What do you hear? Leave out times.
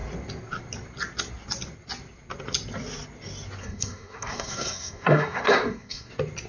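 Close-up eating sounds: crisp crackles and snaps of skewered fish being pulled apart and chewed, with light clicks of chopsticks.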